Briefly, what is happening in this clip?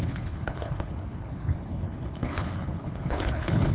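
Fireworks display.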